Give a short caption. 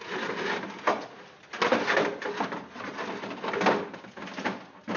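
Corrugated roofing sheets being handled and fitted onto a small wooden roof.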